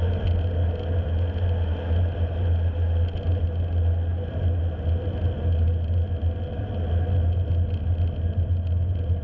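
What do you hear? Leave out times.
Steady wind rumble on a handlebar-mounted camera's microphone, with mountain-bike tyres rolling fast on asphalt. A few faint knocks from bumps in the road.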